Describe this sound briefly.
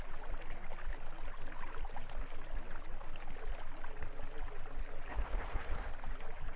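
Steady sound of rushing stream water, with a low steady hum beneath it and a fast, even pulsing in level.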